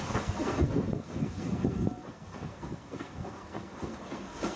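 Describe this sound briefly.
Steam-hauled passenger train passing.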